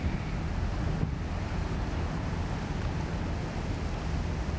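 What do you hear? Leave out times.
Wind buffeting the camera microphone: a steady low rumble with a hiss over it.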